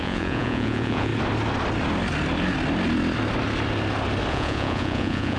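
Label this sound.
dirt bike engine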